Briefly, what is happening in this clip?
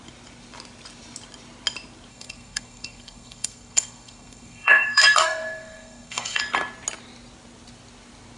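Tableware clinking.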